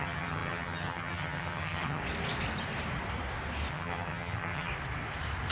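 Steady low outdoor rumble with a few faint, short calls from a large flock of birds flying overhead.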